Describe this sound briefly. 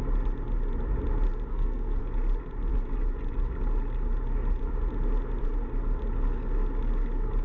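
Steady wind buffeting and road rumble on a bicycle-mounted camera while riding along a paved road, a loud, unbroken low rumble.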